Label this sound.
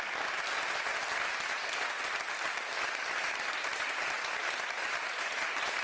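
audience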